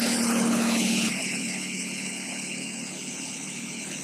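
A motor's steady hum that grows louder, then drops off abruptly just over a second in, leaving a fainter hum.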